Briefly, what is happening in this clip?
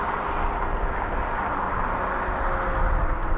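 Ferrari Enzo's V12 engine accelerating away, its note climbing in pitch again and again through the gears.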